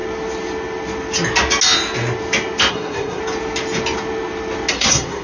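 Laser-cut steel frame parts clicking and tapping against each other as they are worked into their slots by hand: a few short, sharp metallic clicks, the loudest about two seconds in. A faint steady hum runs underneath.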